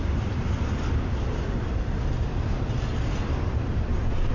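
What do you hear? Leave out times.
Norfolk Southern freight train rolling past.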